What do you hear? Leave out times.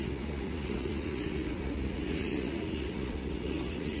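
Freight train's covered goods wagons rolling past close by: a steady heavy rumble of steel wheels on the rails, with irregular clicks as the wheels cross rail joints.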